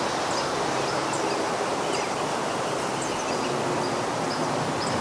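Outdoor ambience: a steady hiss of breeze through trees, with faint short bird chirps about once a second.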